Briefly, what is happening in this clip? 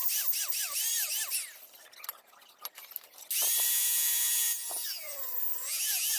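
Handheld angle grinder with an abrasive disc working the steel blade of a meat cleaver.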